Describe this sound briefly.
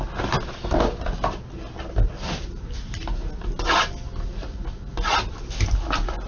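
Hands opening and handling a 2014 Panini Select Football trading card box and its packs: cardboard and wrappers rubbing and sliding, with irregular rustles and sharper knocks.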